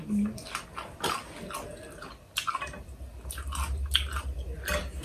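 Close-up chewing of a mouthful of rice noodles and long beans, with many small wet mouth clicks. A brief low hum sounds about half a second in, and a steady low hum comes in about three seconds in.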